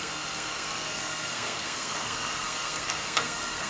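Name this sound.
welder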